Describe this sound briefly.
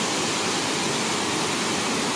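Waterfall pouring steadily over rock into a pool, a constant rush of falling water.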